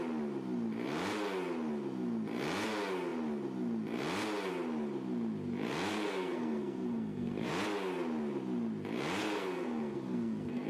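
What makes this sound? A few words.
motorcycle engine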